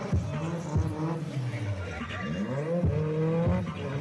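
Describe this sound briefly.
Drift car doing smoky donuts.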